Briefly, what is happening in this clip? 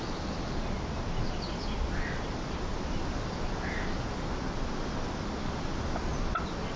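Wild turkey calling.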